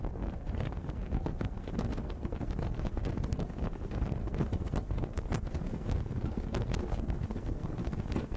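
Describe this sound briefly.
In-car sound of a Mazda MX-5 race car at racing speed: the engine running hard, its pitch rising and falling with the throttle and gear changes, under heavy wind and road noise buffeting the microphone.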